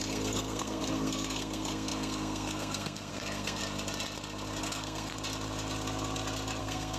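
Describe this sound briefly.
Tractor-powered thresher running under load: a steady machine drone from the engine, drum and blower, with a constant crackling rush of straw being threshed and blown out through the chute.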